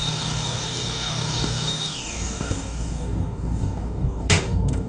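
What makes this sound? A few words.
toilet flush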